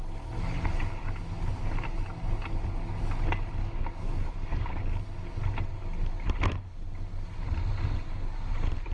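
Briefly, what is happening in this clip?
Boat motor running with a steady low drone, water rushing and splashing around the hull, and a few sharp knocks.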